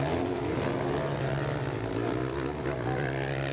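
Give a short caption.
Motocross dirt bike engines revving hard, several at once, their pitch rising and falling over and over as the riders throttle on and off around the track.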